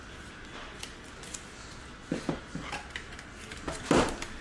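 Handling of a trading card and a rigid plastic toploader: a few small clicks a little past halfway, then one sharp plastic tap or click about four seconds in, the loudest sound.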